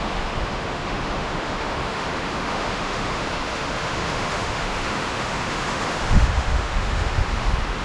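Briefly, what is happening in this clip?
Shallow river rushing steadily over rocks and riffles.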